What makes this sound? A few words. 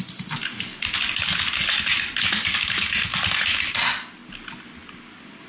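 computer keyboard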